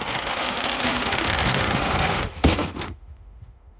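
Plastic toy ambulance rolling fast down a wooden ramp with a steady rattle of its wheels, then crashing into a cardboard box of toy vehicles with a sharp clatter about two and a half seconds in.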